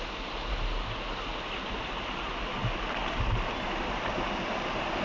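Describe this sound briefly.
Mountain stream rushing over rocks.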